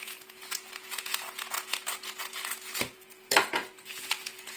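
Scissors snipping along the edge of a plastic postal mailer, with the plastic crinkling and rustling in short clicks. Two louder knocks about three seconds in.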